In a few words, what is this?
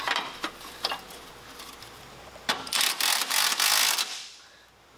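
impact driver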